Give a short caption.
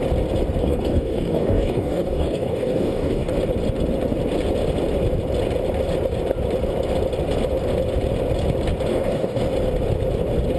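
Steam locomotive S 33-037 under way, heard from a camera fixed to its side: a loud, steady rush of running noise and air, with no distinct beat.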